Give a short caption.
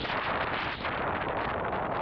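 Strong wind buffeting the microphone of a waterproofed action camera, a loud rough rush of noise, over surf washing against the jetty rocks.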